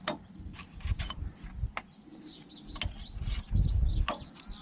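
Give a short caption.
Wrench clicking and scraping on the metal hose fittings of a hydraulic cylinder as they are tightened, with scattered sharp clicks and low handling knocks. Small birds chirp faintly at times.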